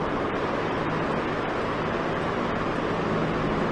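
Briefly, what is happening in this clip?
Steady background noise, an even hiss and rumble with no distinct events.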